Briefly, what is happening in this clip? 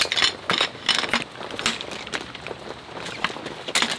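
Shock-corded aluminium poles of a folding camp chair frame being unfolded and snapped together.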